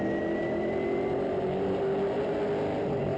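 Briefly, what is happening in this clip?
Oval-track race car engine heard from inside the cockpit, running hard lap after lap.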